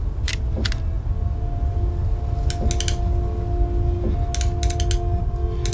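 Revolver cylinder clicking as it is turned by hand, the clicks coming in quick groups of two to four every second or two. A steady held tone comes in under it after about a second and a half.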